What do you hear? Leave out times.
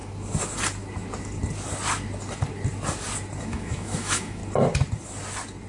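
A utensil stirring and scraping stiff, crumbly noodle dough in a stainless steel bowl, making soft irregular scrapes and taps.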